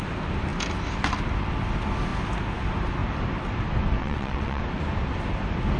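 Steady low rumble of wind buffeting the microphone, with two short clicks about a second in.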